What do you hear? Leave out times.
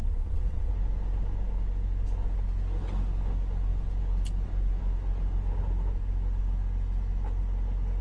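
Freightliner Cascadia semi truck's diesel engine and road noise heard from inside the cab: a steady low rumble while driving.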